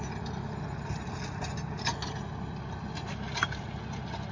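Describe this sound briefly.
John Deere 5050 tractor's diesel engine running steadily under load while it drives a rotavator through the soil, with many irregular sharp clicks and knocks from the working tiller. The sound grows gradually fainter as the tractor moves away.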